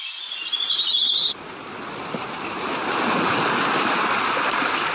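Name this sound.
birdsong and waves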